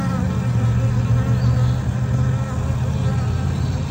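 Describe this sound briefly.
Honeybees buzzing, a steady low hum.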